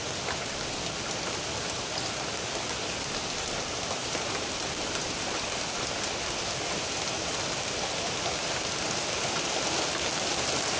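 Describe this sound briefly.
Steady rain falling, with scattered sharp drop clicks.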